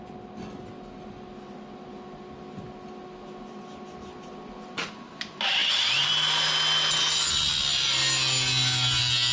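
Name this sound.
power tool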